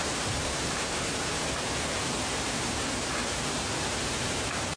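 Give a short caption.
Steady, even rushing hiss with no pitch.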